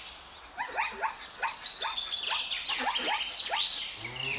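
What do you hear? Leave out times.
Birds chirping.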